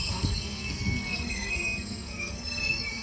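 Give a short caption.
Freight train rolling past with its wheels squealing in short, high-pitched tones over a steady low rumble.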